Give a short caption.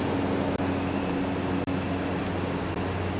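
City noise heard from high up: a steady wash of distant traffic.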